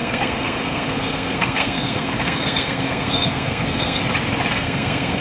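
Heavy diesel truck engine running steadily with a low drone, and a few short high squeaks in the middle.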